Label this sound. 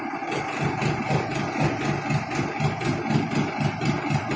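engine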